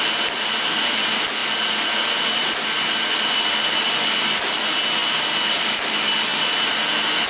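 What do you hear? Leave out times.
Home-built 16-inch Van de Graaff generator running: a steady motor-and-belt rush with a high whine through it, and a few faint sharp snaps of sparks.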